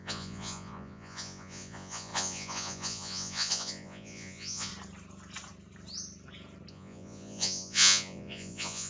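Short, high-pitched animal chirps and squeaks, scattered irregularly, with one louder call about eight seconds in.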